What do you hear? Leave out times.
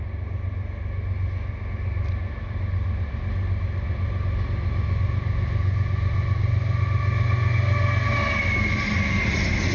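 Freight train of tank cars rolling past.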